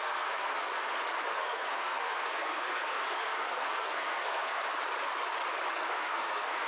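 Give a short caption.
Small stream cascading over rocks: a steady rush and splash of running water.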